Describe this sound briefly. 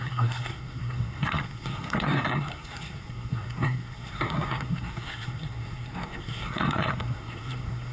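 Choppy water splashing and slapping against the bow of a Nelo racing kayak as it is paddled along.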